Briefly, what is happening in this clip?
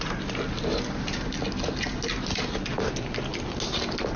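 Mini pig eating soft pumpkin pie off a plate, chewing and smacking its lips in a quick, uneven string of short wet clicks.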